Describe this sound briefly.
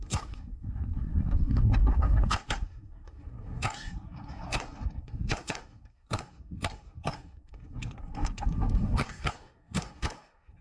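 Walther PDP SF 9mm pistol fired in rapid pairs and short strings, about two dozen shots, with a low rumble rising and falling between strings.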